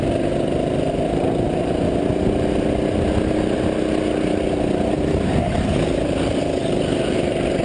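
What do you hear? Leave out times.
Go-kart engine running hard, heard close up from the kart itself: its pitch climbs slowly and drops back several times as the kart laps the track.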